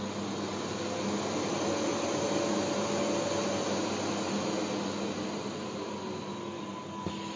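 Delta Lux DL-0836 bagless cyclone canister vacuum cleaner running, its motor whine rising as the suction power regulator is turned up, then falling back again. A light knock near the end.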